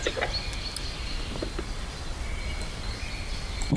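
Low steady background noise of a room microphone, with a few faint clicks and one sharper click near the end.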